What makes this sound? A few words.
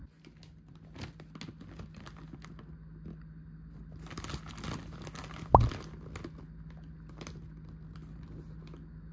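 food packaging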